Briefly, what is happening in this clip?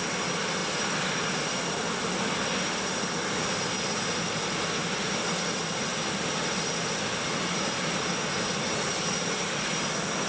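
Jet engine idling steadily: an even rush of noise with a constant high-pitched whine over it.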